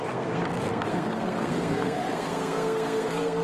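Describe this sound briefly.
Demolition derby car engines revving hard.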